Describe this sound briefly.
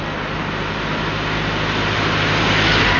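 Farm tractor pulling a slurry tanker, coming towards the camera along a road.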